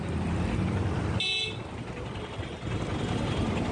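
Street traffic: a steady rumble of engines and road noise, with one short, high-pitched vehicle horn toot about one and a half seconds in.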